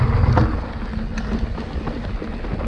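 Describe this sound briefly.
Mountain bike ride on dirt singletrack: wind buffeting the microphone and tyres rolling over dirt, with many scattered sharp clicks and rattles from the bike.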